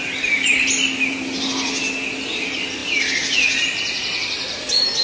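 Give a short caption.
Several birds calling and singing at once: chirps and trills overlapping.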